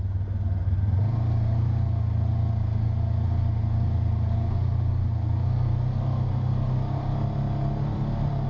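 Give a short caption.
Polaris RZR 900S side-by-side's 875 cc twin-cylinder engine running steadily as it drives along a dirt trail, heard from inside the cab.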